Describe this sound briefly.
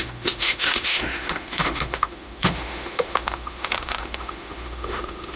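Irregular clicks and knocks of hand tools working on a tube amplifier chassis during desoldering.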